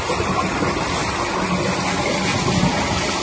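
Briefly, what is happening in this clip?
Water pouring steadily from a small waterfall spillway and splashing into a koi pond.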